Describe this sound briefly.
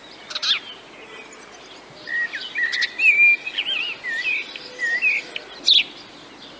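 Songbirds singing in the trees: two runs of quick whistled warbling notes, with a few sharp chirps between them.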